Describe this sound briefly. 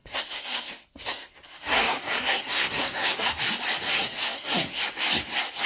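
Stiff hand brush scrubbing fabric sofa upholstery in fast, even back-and-forth strokes.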